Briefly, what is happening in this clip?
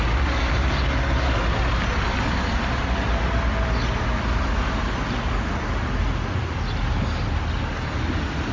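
Steady road traffic noise with a deep rumble.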